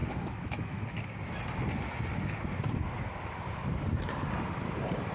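Skateboard wheels rolling on concrete: a steady low rumble, with a couple of sharp clacks.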